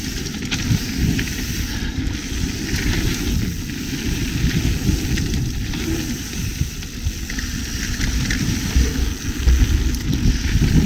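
Mountain bike riding fast down a dirt trail: tyres rolling over the ground and the bike rattling over roots and bumps, with wind on the camera microphone.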